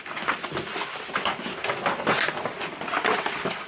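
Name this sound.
paper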